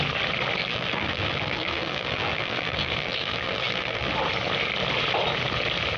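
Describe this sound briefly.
Paksiw broth of vinegar and water simmering in an aluminium pot with milkfish and bitter gourd: a steady bubbling, crackling hiss.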